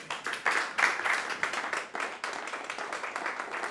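Audience applause: many hands clapping, starting a moment in and swelling within the first second, then going on steadily.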